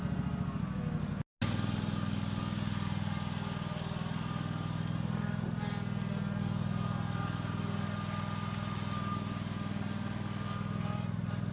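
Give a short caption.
Kawasaki V-twin engine of a John Deere 757 Z-Track zero-turn mower running steadily.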